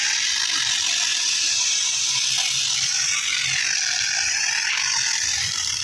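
Car-wash shampoo foam fizzing and crackling on the window glass as its bubbles pop: a steady, high-pitched crackling hiss.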